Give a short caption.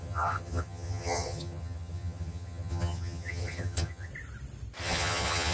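Frogs croaking faintly over low handling rumble.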